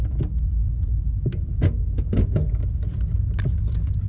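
Scattered small metallic clicks and taps as a screwdriver works at an air-conditioner contactor and its wire terminals, over a steady low rumble.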